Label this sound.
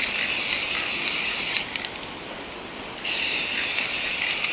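spray can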